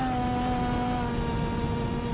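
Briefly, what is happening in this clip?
Beta 1400 RC model plane's motor and propeller running, heard from on board as a loud, steady whine with a rush of air underneath.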